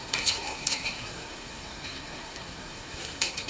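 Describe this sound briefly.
Metal clinks and clicks of a zipline trolley and carabiners being hooked onto the cable: a few short, sharp clinks, spaced out.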